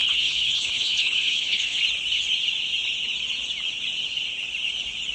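A large flock of four-day-old broiler chicks peeping all at once: a dense, unbroken chorus of high cheeps.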